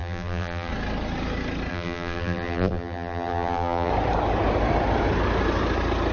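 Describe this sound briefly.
BMW car engine idling steadily.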